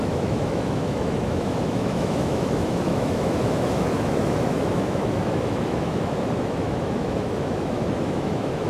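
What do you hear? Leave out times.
Ocean surf breaking on a beach: a steady, unbroken rush of waves.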